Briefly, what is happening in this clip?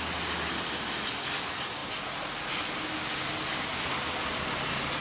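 Hybrid-electric city transit buses driving through on wet pavement: a steady low engine hum under the hiss of tyres on the wet road.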